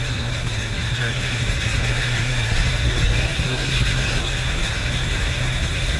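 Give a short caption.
Quad bike (ATV) engine running at a steady cruising speed, heard from the rider's seat.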